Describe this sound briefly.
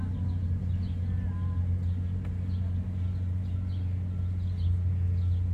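Lamborghini Aventador V12 idling with a steady low hum.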